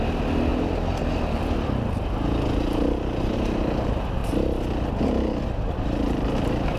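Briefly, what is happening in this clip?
Husqvarna FE 501 single-cylinder four-stroke enduro bike riding a rough trail, its engine note rising and falling constantly with the throttle.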